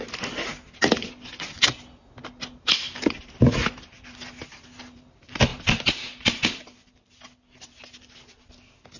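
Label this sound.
plastic packaging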